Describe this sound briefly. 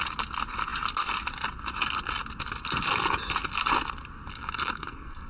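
Foil trading-card booster pack wrapper being torn open and crinkled by hand, in a run of irregular crackles.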